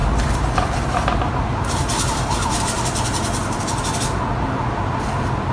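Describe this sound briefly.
Paintbrush bristles rubbing and dabbing acrylic paint onto a canvas board in short, repeated strokes, with a faint wavering tone running steadily in the background.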